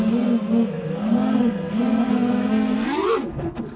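FPV quadcopter's electric motors whining, the pitch wavering up and down with the throttle as it flies. About three seconds in the whine climbs quickly, then drops away and gets quieter.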